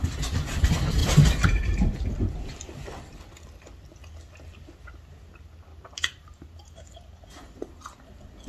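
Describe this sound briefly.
A person chewing food with the mouth close to the microphone, with wet smacking and small clicks.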